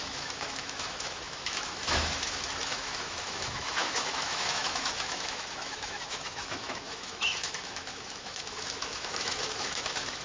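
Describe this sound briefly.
Racing pigeons cooing in short, repeated low calls.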